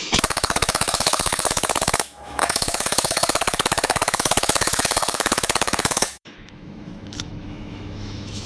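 Power hammer running at a rapid, even rate on the sheet-metal tail section, planishing along the welded fin seam. It runs in two bursts with a short break about two seconds in, and stops about six seconds in, leaving only a faint low hum.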